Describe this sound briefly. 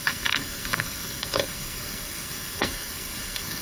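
Bolt-action rifle, a Ruger American Predator in 6.5 Creedmoor, being handled and its bolt worked.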